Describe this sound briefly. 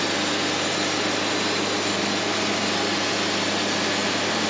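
Wood-Mizer LT70 band sawmill running steadily while sawing a log, a continuous mechanical drone with an even engine hum underneath.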